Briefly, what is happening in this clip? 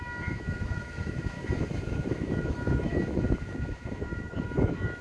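A distant Metrolink train approaching, its locomotive horn sounding in long steady blasts that fade and return, over a steady low rumble.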